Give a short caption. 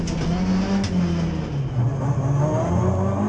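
Rallycross car's engine heard from inside the cockpit, running hard at high revs and held fairly steady.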